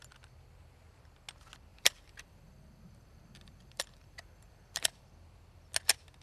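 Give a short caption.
Sharp metallic clicks and clacks at irregular intervals, with brief rustling between them, from a Glock 43X pistol and its dirt-fouled factory magazine being worked by hand. They go with rounds failing to chamber out of the gritty magazine.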